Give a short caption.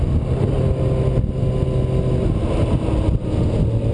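Yamaha R6 sportbike's inline-four engine running at speed, its pitch rising and falling gently several times with the throttle, over heavy wind rumble on the bike-mounted camera.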